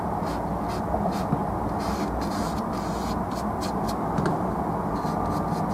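Bristle brush scrubbing oil paint onto stretched canvas: a run of short, irregular scratchy strokes, a few a second, over a steady low background hum.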